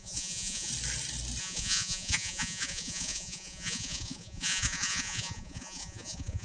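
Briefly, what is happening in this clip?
Iron filings shaken from a shaker into a plastic tub, a hissing patter of fine metal grains.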